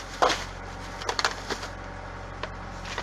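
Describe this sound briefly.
Plastic bags and cardboard boxes rustling and crinkling, with scattered knocks, as dumpster contents are rummaged through by hand, over a steady low hum.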